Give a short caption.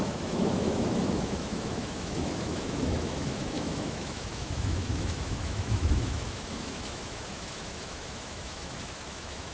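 Steady rain falling on forest foliage, an even hiss with no break.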